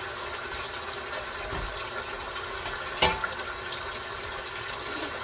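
Water running steadily with a faint hum under it, and one sharp clack about three seconds in.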